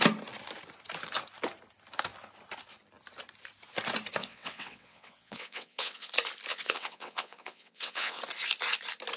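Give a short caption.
Plastic parts bags crinkling and rustling as a drone frame kit is unpacked and sorted by hand, with scattered light knocks of parts and the box being set down on a wooden desk.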